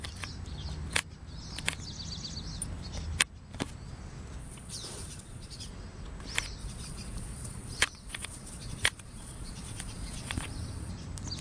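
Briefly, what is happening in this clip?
Border Collie puppy chewing a pinecone.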